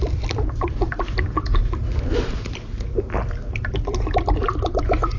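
Handling noise from a phone held in the hand: irregular small clicks, taps and rubbing of fingers against the phone near its microphone.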